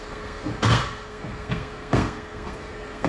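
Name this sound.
car trunk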